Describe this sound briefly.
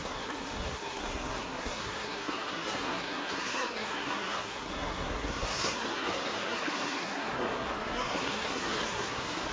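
Fast river water rushing steadily over rocks in a riffle, with wind buffeting the microphone now and then as low rumbles.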